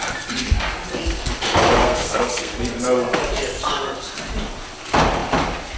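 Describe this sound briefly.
People talking indistinctly, with a few dull knocks.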